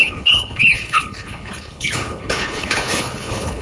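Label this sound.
puppy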